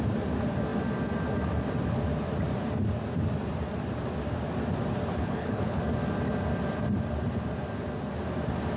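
Inside a moving shuttle bus: steady engine and road rumble, with two brief knocks, one about a third of the way in and one near three quarters.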